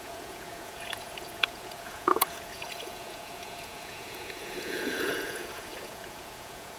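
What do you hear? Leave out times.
Underwater sound in shallow surf: a steady hiss of moving water scattered with sharp clicks and crackles, and a rushing swell a few times as waves break overhead and churn the water.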